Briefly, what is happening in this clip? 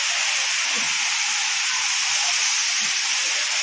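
Waterfall pouring down a rock cliff onto boulders: a steady rushing hiss of falling water that doesn't let up.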